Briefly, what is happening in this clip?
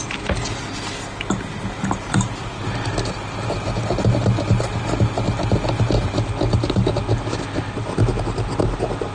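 Cotton swab scrubbing a printed circuit board, giving faint scratching with many small clicks and taps as the board is handled. The swab is cleaning residue off the board.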